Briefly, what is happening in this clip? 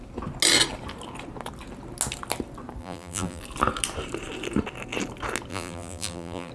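Close-miked eating sounds of a man eating oyster from the half shell with a spoon.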